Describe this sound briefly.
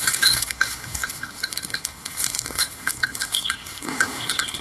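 Goats at close range: scattered small clicks and crunches, like grazing and chewing.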